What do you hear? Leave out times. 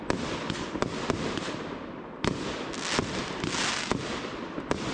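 Aerial fireworks display.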